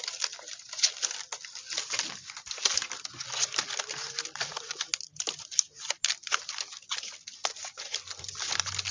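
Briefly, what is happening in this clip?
Green coconut palm leaflets rustling and crackling as they are pulled, bent and interlaced by hand in weaving: a dense run of crisp crinkles.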